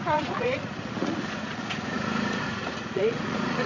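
A small engine idling, its steady low hum growing stronger about halfway through, under brief bits of talk and a few light clicks.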